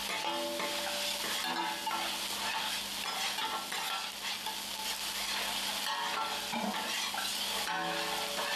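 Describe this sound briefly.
Fried rice sizzling as it is stir-fried in a wok, with a metal ladle scraping and clanking against the pan; the clanks ring briefly.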